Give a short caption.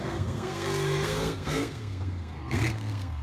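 Monster truck engine revving hard, its pitch climbing and dropping again and again as the truck spins on the grass, with short sharp cracks scattered throughout.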